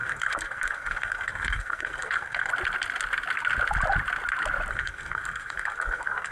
Kos, Greece, yachts pier underwater